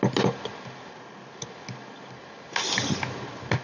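MacBook trackpad being clicked: two quick clicks just after the start, then a click about three seconds in followed by a brief brushing of fingers across the pad, and one more click shortly after.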